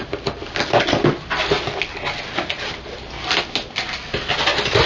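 A scalpel slicing through the packing tape on a cardboard box and the flaps being pulled open: irregular scratching, tearing and crinkling of tape and cardboard, with one sharp knock near the end.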